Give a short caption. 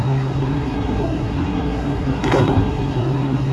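An LA Metro Kinkisharyo P3010 light-rail train standing at the platform with its doors open, its onboard equipment giving a steady low hum.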